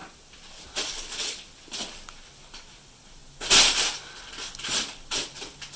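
Fabric cat tunnel crinkling and rustling in several short bursts as a cat noses and paws at its opening, the loudest about three and a half seconds in.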